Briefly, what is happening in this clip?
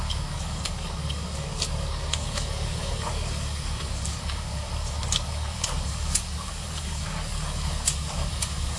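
Scattered light clicks and ticks of chopsticks and a spoon while eating, over a steady low rumble.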